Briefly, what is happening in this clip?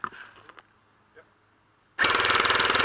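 Airsoft guns firing on full auto in rapid bursts.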